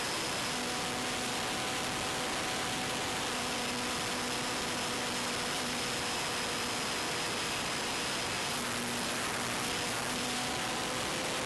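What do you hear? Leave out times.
Electric motor and propeller of a ParkZone F4U Corsair RC plane in flight, heard from a camera mounted right behind the prop: a loud, steady buzz with a low hum and a thin high whine over a dense rush of air. The hum wavers and shifts a few times with the throttle.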